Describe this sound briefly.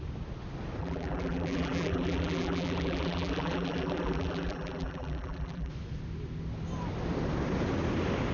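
Mediterranean sea surf breaking on a beach.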